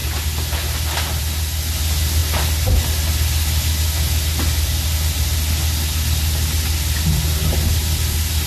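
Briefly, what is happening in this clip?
Chopped bacon frying in a pot on a gas stove: a steady sizzle.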